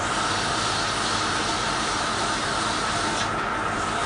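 Metal lathe running while emery cloth on a wooden backing stick is pressed against the spinning cast-iron eccentric, a steady abrasive hiss over the hum of the machine. The hiss eases briefly about three and a half seconds in.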